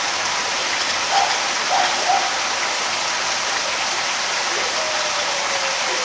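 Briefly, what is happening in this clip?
Steady outdoor rushing hiss with a few short bird calls.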